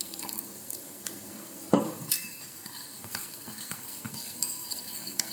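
Steel ladle stirring tamarind water into cooked toor dal in a stainless steel pressure cooker, scraping and knocking against the pot's sides, with one sharper clank about one and a half seconds in.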